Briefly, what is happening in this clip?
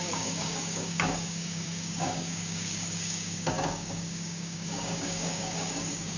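Diced pear sizzling steadily as it sautés in browned butter in a frying pan, with a few sharp knocks of a wooden spoon against the pan as it is stirred.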